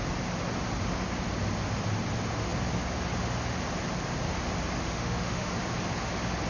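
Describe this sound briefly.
Steady rushing of the flood-swollen Boquet River overflowing its banks, with some low rumble.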